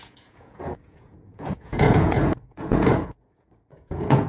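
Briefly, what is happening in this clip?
Steel-headed hammer tapping a round steel plug plate into the sheet-metal corner of a 1967 Chevy C10 cab, over the old fuel-filler hole, in runs of quick blows with pauses between.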